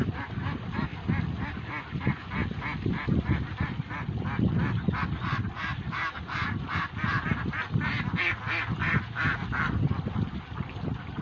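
Flock of itik, Philippine domestic ducks, quacking in a fast run of short calls that is busiest about halfway through, over a steady low rumble.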